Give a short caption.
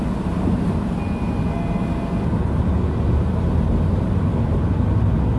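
Mercedes-Benz Citaro city bus heard from inside the cabin while under way: a steady low engine drone with road noise.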